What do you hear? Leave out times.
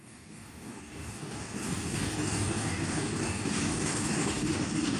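Double-stack container cars of a Union Pacific intermodal train rolling past close by: a steady rumble and clatter of steel wheels on rail.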